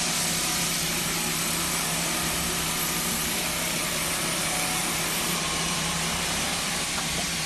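CNC lathe running while it turns brass bar stock: steady machine noise with a low spindle hum that stops near the end.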